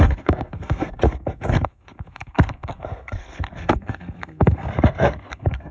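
Phone handling noise: a rapid, irregular run of knocks, bumps and scrapes as the phone and its microphone are moved about and rubbed, starting suddenly.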